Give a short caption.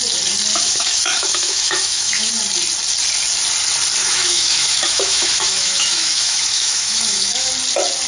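Masala-coated sardines frying in hot oil with curry leaves, giving a steady sizzle. A few sharp knocks of a utensil sound against the pan.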